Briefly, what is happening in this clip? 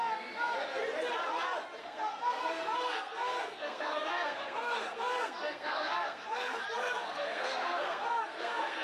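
Crowd chatter: many voices talking over one another at once, loud and unbroken.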